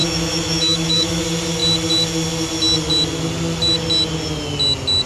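DJI Phantom 3 Standard's critical low-battery alarm beeping in quick pairs about once a second, over the hum of the quadcopter's propellers. The propeller hum drops in pitch over the last two seconds as the drone auto-lands on critically low battery.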